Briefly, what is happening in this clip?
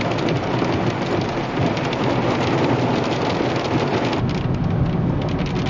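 Hail and rain pelting a car's windshield and roof, heard from inside the cabin.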